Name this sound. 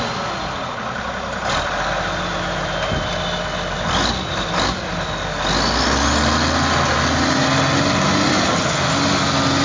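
bulldozer engine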